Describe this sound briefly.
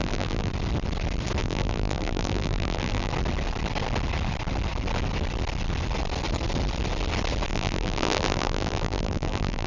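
Passenger train running at speed, heard from a camera mounted on the outside of the carriage: a loud, steady rush of wind buffeting the microphone over the rumble of the wheels on the rails.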